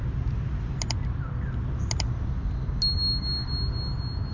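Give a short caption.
Outdoor park ambience.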